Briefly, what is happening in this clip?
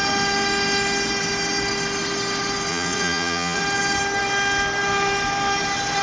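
CNC router spindle running at a steady whine as the bit cuts plywood, with cutting noise that swells and fades a little as the head travels. The router is an AccTek AKG1224.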